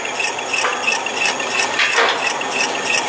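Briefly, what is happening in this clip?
Snack-extrusion line machinery running steadily.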